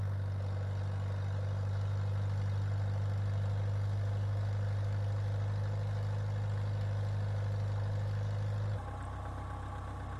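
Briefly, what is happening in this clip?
Farmall Cub's four-cylinder flathead engine running.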